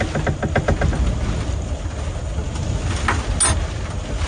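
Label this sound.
teaspoon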